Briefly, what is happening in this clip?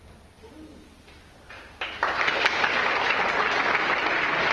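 Audience applauding.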